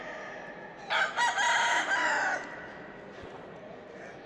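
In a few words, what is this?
rooster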